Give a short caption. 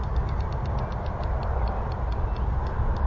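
Fishing reel ticking with a fast, uneven run of small clicks while a hooked fish is played, over a steady rushing background.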